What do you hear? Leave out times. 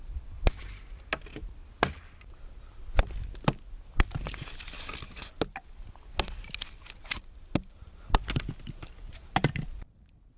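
Firewood being chopped: irregular, sharp chopping blows on wood.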